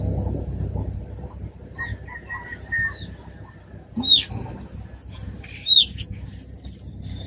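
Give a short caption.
A bird calling outside at dawn.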